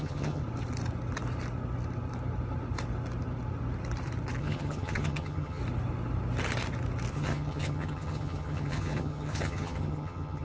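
Uninflated mylar foil balloon crinkling and rustling as it is handled and unfolded, with scattered sharp crackles, the loudest about six seconds in, over a faint steady low hum.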